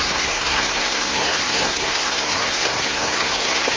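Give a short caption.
Mountain creek flowing: a steady rush of water over stones.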